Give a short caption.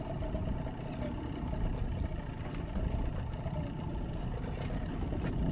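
Steady wind and water noise aboard a small boat at sea, mostly a low rumble, with a faint wavering whistle running through it.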